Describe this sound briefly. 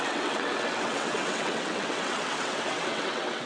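Freight train cars rolling past close by: a steady, loud rumble and clatter of steel wheels on the rails.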